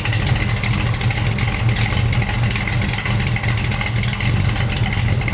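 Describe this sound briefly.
1967 Ford Mustang GT's V8 idling steadily.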